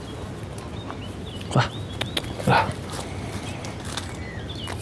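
Truffle-hunting dog making two short vocal sounds about a second apart, midway through, with a couple of sharp clicks between them.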